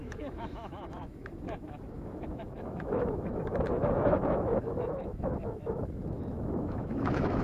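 Wind buffeting the microphone, a low rumble throughout, with laughter at the start and muffled voices in the middle.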